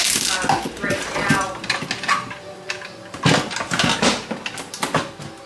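Blue plastic electrical box being pushed and worked into a cut-out hole in a panel: a run of sharp plastic knocks, clicks and scrapes, loudest at the start and again around the middle.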